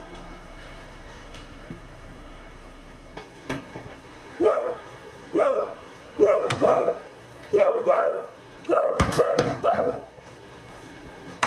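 A woman barking like a dog: about eight short, pitched barks over the second half, with a few sharp knocks among them.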